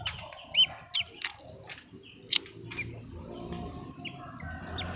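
Duck eggshell cracking as fingers pick it off a hatching egg, in several sharp clicks, with short high peeps from ducklings throughout.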